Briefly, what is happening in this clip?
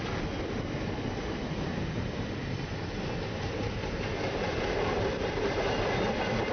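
Container wagons of a long freight train rolling past close by: a steady rumble and clatter of wheels on the rails.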